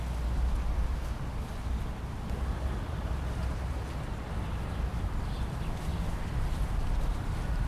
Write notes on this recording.
Das dumpfe Hintergrundgeräusch der vielbefahrenen Pfingstweidstrasse kämpft gegen die Windgeräusche, die durch die farbigen Bänder der Installation von Potrc / Pfannes / Hartenberg streichen: Poesie gegen Alltag. In der Brachenlandschaft haben sich aber auch andere niedergelassen: Spatzen, Krähen, Singvögel. Marjetica Potrc/Eva Pfannes, Sylvain Hartenberg (Ooze) (The Public Space Society, 2012)